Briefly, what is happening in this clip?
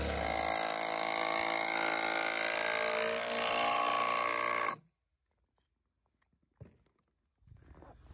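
Handheld power drill running under load into the trailer's wooden ties.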